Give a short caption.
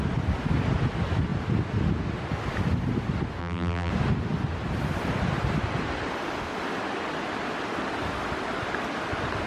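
Wind buffeting the microphone in uneven low gusts, over a steady rushing hiss.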